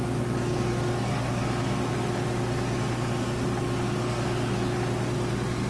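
Boat engine running steadily: a low hum with a few held tones above it and a wash of noise, unchanging throughout.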